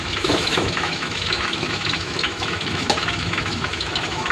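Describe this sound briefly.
Sautéed bitter melon sizzling steadily in a wok over a gas flame.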